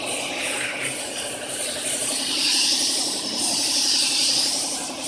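Compressed-air hiss of a gravity-feed paint spray gun spraying paint onto a car bumper, growing stronger about halfway through, over a steady machine hum.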